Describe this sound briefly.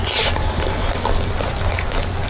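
Close-miked eating of a chilled mousse cake: wet chewing and lip smacks, with irregular sharp clicks and scrapes of a knife and fork against the cake plate, over a steady low hum.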